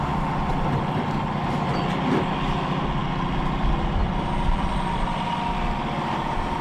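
Cat 352F hydraulic excavator's diesel engine running under load as it works a rock grapple, with a steady whine held over the engine noise.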